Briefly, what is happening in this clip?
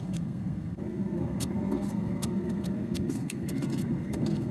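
Hands working slime.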